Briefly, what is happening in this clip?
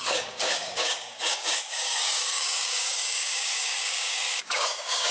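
Cloth rag rubbed in short, quick strokes over an engine bay.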